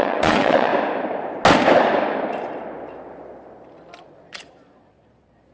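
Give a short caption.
Handgun shots.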